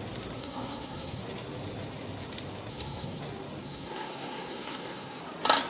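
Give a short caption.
Pork chops sizzling steadily on a stainless-steel grill grate over hot charcoal.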